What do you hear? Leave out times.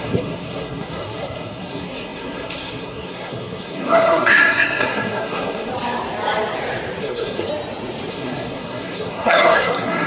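A dog barking in a large, echoing hall, with people's voices in the background.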